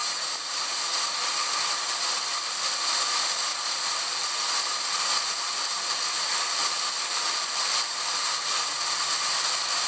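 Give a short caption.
Wind rushing over a car-mounted camera in a waterproof case at track speed.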